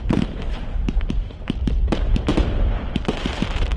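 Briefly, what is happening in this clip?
Aerial fireworks going off.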